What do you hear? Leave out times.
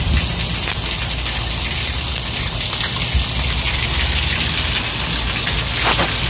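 Water gushing steadily out of an RV water heater's open drain as the tank is emptied, the stream splashing onto the ground below.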